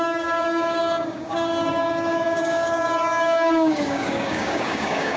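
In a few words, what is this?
train horn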